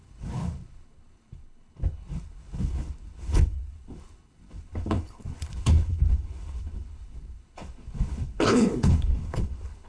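A large cardboard box being handled and opened on a table: a string of knocks and thumps as the box is moved and its lid lifted, with a louder scrape-like burst near the end as the lid comes open over the packing paper.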